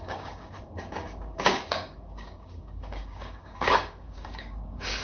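A small cardboard box being opened by hand and a sample packet slid out of it: light rustling and scraping with a few short, sharper clicks, the loudest about 1.7 s and 4 s in and a brief rustle near the end.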